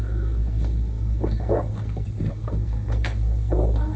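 A person drinking from an aluminium can: several soft, faint swallows.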